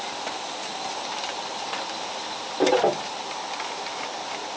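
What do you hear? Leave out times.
A knife shaving and splitting thin bamboo strips by hand: scattered light clicks and scrapes.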